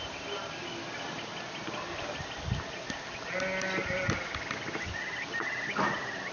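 Animal calls: a cluster of pitched calls about halfway through, followed by several short high calls. A few low thumps can also be heard.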